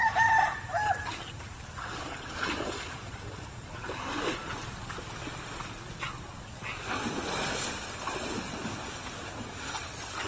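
A rooster crows once, briefly, about the first second in. Then river water splashes and sloshes in irregular swells as an elephant swims and wades through it.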